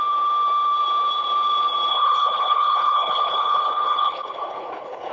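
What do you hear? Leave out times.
Sharp Stewart B50-class steam locomotive running with its train, a steady running noise.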